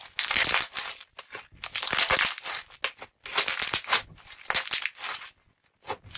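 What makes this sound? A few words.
slime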